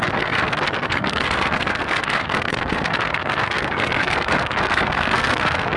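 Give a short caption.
Steady wind rushing over the microphone aboard a moving tour boat, mixed with the boat's running noise through the water.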